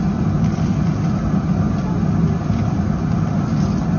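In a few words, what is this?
pot lid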